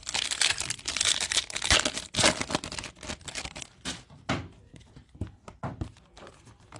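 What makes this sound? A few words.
card pack wrapper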